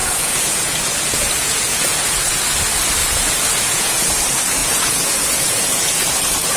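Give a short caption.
Steady rushing of a mountain creek running over stones, with a few faint clicks of stones knocking underfoot.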